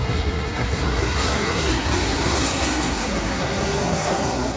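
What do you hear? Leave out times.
Jet airliners landing, passing low overhead.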